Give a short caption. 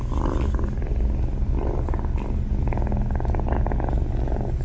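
A young kitten purring steadily close to the microphone.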